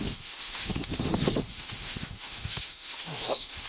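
A man's voice, low and indistinct, in a few short murmurs.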